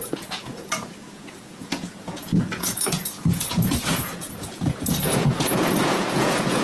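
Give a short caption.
Two Siberian husky puppies play-fighting: irregular bursts of puppy vocal sounds and scuffling.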